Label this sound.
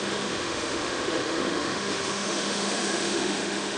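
metal lathe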